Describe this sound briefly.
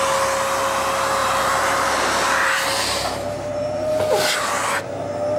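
Vacuum cleaner running, with a steady whine over a rush of air.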